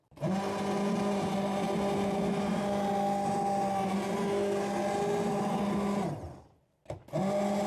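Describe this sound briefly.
Hand-held immersion blender motor running steadily as it purées cooked broccoli soup in a steel pot.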